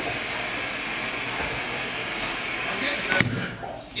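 Indistinct chatter of a bar crowd over a steady noisy background, with one sharp thump about three and a half seconds in.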